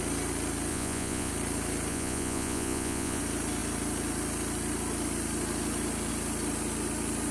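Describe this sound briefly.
Wood-Mizer LT35HD band sawmill running steadily while its band blade saws through a red oak log.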